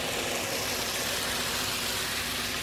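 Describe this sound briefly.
Eggs sizzling in a hot frying pan, heard in several short cuts.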